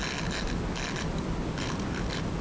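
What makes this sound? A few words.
clockwork motor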